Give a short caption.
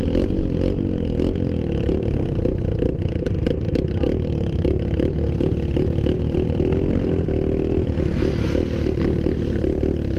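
Small off-road vehicle engine running while riding, its pitch stepping up and down with the throttle.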